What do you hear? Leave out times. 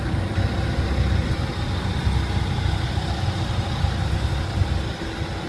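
Heavy diesel haul truck engine idling with a steady low rumble, heard from beneath the truck.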